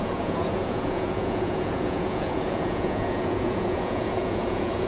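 Steady cockpit noise of a Be-200 amphibious aircraft: its D-436TP turbofan engines and rushing air blend into an even roar with a steady hum underneath.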